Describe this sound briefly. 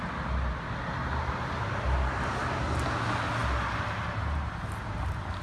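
Street traffic noise from passing cars.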